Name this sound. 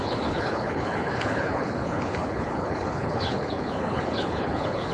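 bird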